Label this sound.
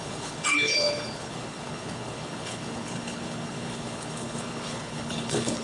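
handling sounds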